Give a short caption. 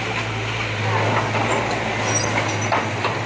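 Heavy construction machinery's diesel engine running steadily, with a couple of sharp clanks.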